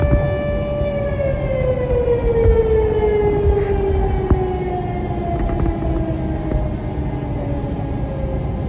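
A siren holding one steady pitch, then winding slowly down in pitch from about a second in.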